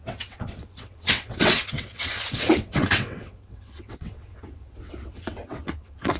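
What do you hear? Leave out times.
Small items being lifted out of a wooden drawer and set down by hand: irregular clacks and knocks of plastic bottles and cases against wood, with short stretches of rustling.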